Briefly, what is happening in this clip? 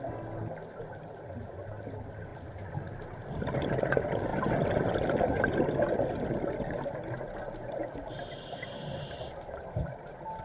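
Scuba diver breathing through a regulator underwater: a short hissing inhale through the demand valve.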